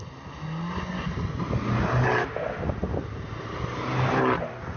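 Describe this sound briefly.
Cars driving past close by one after another, engine note rising as each approaches.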